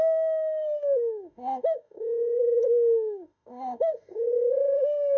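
Pet dove cooing: three long, drawn-out coos of about a second and a half each, with short quick notes between them. There is a sharp click near the end.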